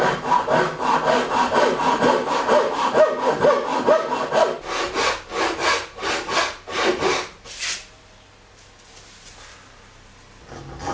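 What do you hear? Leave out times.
Chisel work in wood.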